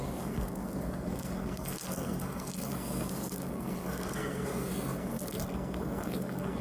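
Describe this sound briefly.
Two people eating rice by hand: fingers mixing and squishing rice on plates, chewing and lip smacks, many small clicks over a steady low hum.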